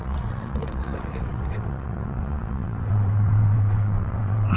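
A low steady hum that grows louder about three seconds in, with a few faint clicks in the first couple of seconds.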